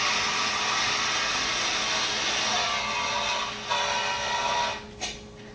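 Vehicle engine and road noise from a training film, heard through the room's loudspeakers, running steadily for about five seconds and then dropping away, with a single sharp click near the end.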